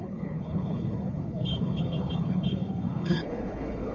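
A column of parade-escort motorcycles passing at low speed, their engines running in a steady low drone. A run of short high beeps sounds around the middle, and a short sharp toot about three seconds in.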